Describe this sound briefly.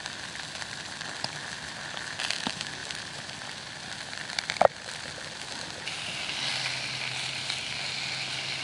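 Sausages sizzling in a cast-iron frying pan over an open wood fire.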